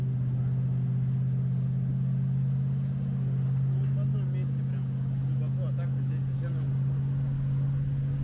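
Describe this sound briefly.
A motor vehicle engine running steadily, a loud low hum that holds one pitch throughout.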